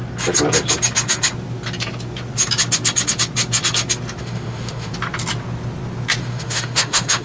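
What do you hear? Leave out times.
Hand work on a GM 5.3L LS V8's ignition parts: scattered clicks, knocks and rubbing as spark plug wires and coil packs are pulled loose.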